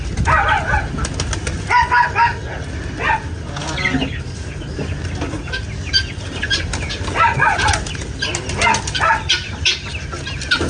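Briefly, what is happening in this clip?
Chickens and pigeons being let out of their coop: wings flapping as they fly and scramble out, with short clucking calls from the hens and roosters throughout.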